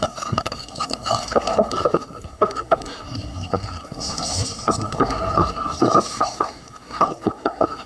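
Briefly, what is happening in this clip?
Underwater scuba breathing through a regulator.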